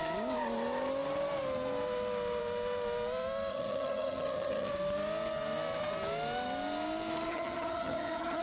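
FPV racing drone's propeller whine, a loud steady hum that wavers slightly in pitch with throttle. Underneath it, the chased drift cars' engines rev up and fall back again and again through the run.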